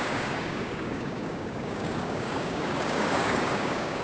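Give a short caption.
Small ocean waves breaking and washing in among rocks onto a sand beach.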